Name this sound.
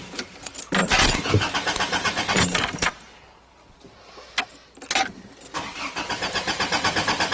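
car starter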